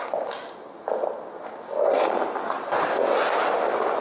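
Footsteps and shuffling on a wooden floor: a few separate steps, then louder, busier movement about halfway through.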